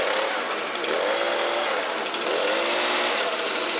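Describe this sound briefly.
Stihl BG 86 two-stroke leaf blower running steadily at speed, warmed up and running normally after a cold start, blowing air across the ground.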